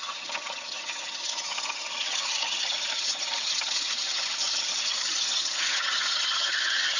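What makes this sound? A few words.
frying chicken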